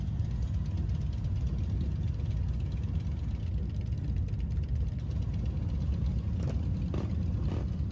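Many motorcycle engines, largely Harley-Davidson V-twins, idling together in a steady low rumble, with a few short sharper sounds in the second half.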